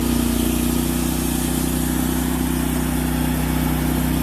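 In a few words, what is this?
sawmill engine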